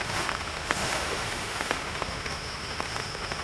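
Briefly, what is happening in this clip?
Steady rain with many separate drops tapping, over a continuous high, rapidly pulsing animal call.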